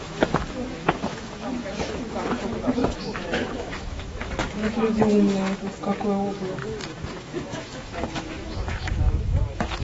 Chufut-Kale, cavetown, Bahkchsysaray, Crimea, Ukraine - In-& outside a 3-floor-cavelandscape
Chufut-Kale is one of 3 cavetowns in the area of 10kms around Bahkchsysaray, one of the last remaining settlements of Crimean Tatars, the local muslim minority.
The history of the cavetowns goes back into the 6th century, Byzanthine time, but no definite history is agreed on, even wikipedia the information on site diverge. It seems certain, that fron the 10th century on, the place was mainly populated by Alans, the most powerful Sarmantian tribes of Iranian decent, that adopted Christianity. The Tatar horde of Emir Nogai took over Bakhchsysaray in 1299, and at the turn of the 15th century Tatars settled Karaite (a Jewish Sekte) craftsmen in front of the eastern line of fortifications. The significance of Kyrk-Or, the original name, as a stronghold declined, and the Crimean Khan, Menglis-Girei, moved his capital to Bakhchsysaray. The old town remained a citadel of Bakhchsysaray and a place of incarceration for aristocratic prisoners. In the mid-17th century Tatars left Kyrk-Or.
16 July, 17:35